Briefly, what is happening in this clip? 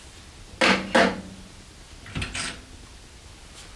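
Sharp metal clunks and knocks, about six of them and spaced unevenly, as a lathe's stock four-way tool post and its parts are taken off the compound and set down. Some clunks leave a short metallic ring.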